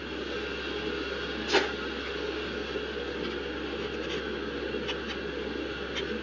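Steady low hum and hiss, with a sharp click about two seconds in and another near the end, as the old recirculation pump is handled and worked loose inside the boiler cabinet.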